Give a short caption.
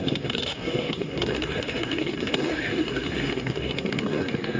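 Several vintage two-stroke motocross bikes, a 1981 Husqvarna 430 among them, running at idle on the starting line, with a short rev late on.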